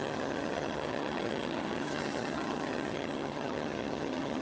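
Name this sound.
freight train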